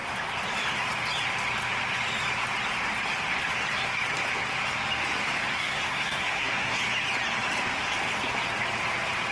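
A barn full of broiler chickens: a steady, dense chatter of many birds peeping and clucking together, over a faint low steady hum. It begins just after a moment's silence at the start.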